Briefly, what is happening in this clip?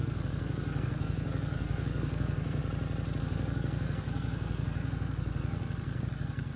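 Harley-Davidson V-Rod Muscle's 1250 cc Revolution V-twin idling steadily through an Akrapovič exhaust.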